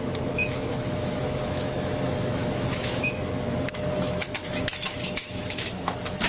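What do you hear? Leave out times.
Vending machine running with a steady hum while its buttons and mechanism click again and again.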